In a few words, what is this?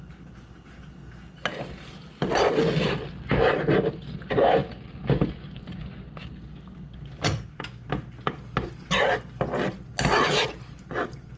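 spoon and saucepan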